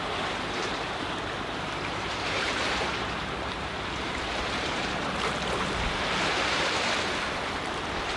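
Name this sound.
waves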